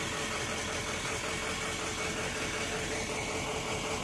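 Full-size van's engine idling steadily.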